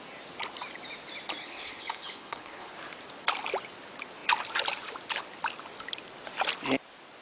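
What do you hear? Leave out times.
Shallow creek water sloshing and splashing in short, irregular bursts as a caiman holding an electric eel in its jaws shifts in it, over a faint steady outdoor hiss.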